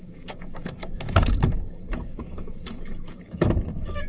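Fishing boat under way on the water: a steady low motor hum with scattered knocks and rattles, and two heavy low thumps, about one and a half seconds in and again near the end.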